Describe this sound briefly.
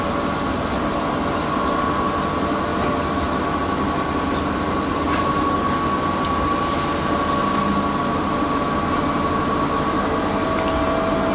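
Festival dumplings frying in a pot of hot vegetable oil: a steady, gentle sizzle with faint crackles, over a steady hum.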